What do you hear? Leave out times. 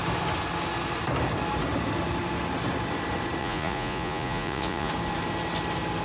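Garbage truck idling with its hydraulics running while recycling carts are tipped and banged against the Heil rear loader's hopper.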